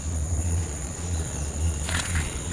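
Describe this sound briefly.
Steady high-pitched insect chorus that holds at an even pitch throughout, over a low rumble, with a few faint clicks.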